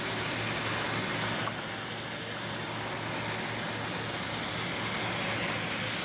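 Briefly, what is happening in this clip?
Airbus A319-100 jet engines running at taxi power.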